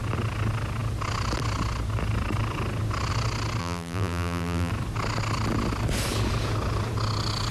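Sleeping black-and-white cat snoring faintly, a purr-like rasp repeating about once a second with each breath. A single sharp click about one and a half seconds in.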